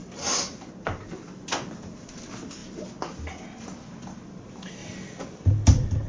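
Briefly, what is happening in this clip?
Slow cookers being handled and set down on a kitchen counter: a few light clunks and clicks early on.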